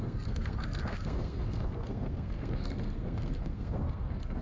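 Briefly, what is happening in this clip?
Wind buffeting the microphone of a camera on a mountain bike ridden at race speed, a steady low rush, with scattered sharp clicks and rattles from the bike on rough trail.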